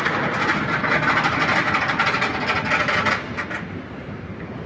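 Steel roller coaster train of Griffon, a Bolliger & Mabillard dive coaster, running along the track with a loud rushing roar that drops away about three seconds in.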